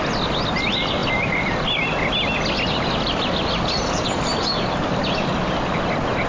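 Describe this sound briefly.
Several songbirds singing and chirping, with repeated short trills, over the steady rush of a river.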